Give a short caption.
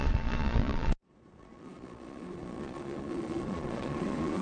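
Mercury Verado outboard engines running at high speed on planing boats, a loud steady engine rumble mixed with wind and water rush.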